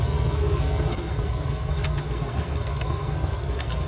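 Small clicks and taps of a plastic smartphone frame and cover being handled and pressed into place, over a steady low hum.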